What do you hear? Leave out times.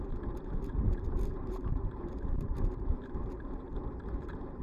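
Road traffic and car engines heard from a moving bicycle, mixed with a steady rumble of wind and road noise on the bike camera's microphone.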